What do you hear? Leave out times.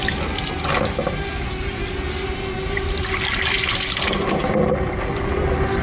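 Engine coolant trickling and splashing out as the hose is pulled off the water pump, with a few knocks and scrapes from the hose and clip being worked loose.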